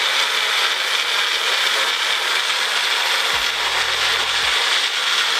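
Electric countertop blender running steadily at speed, chopping chunks of green apple and celery in a little water.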